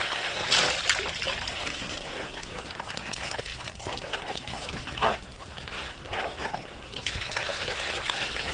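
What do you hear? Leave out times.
African elephant drinking at a waterhole.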